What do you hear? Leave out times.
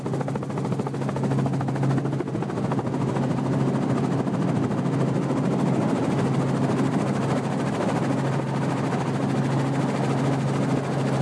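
Helicopter engine and rotor running, a steady loud drone with a constant low hum.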